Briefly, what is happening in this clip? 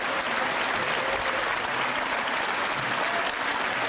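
Theatre audience applauding steadily through a curtain call, dense and unbroken.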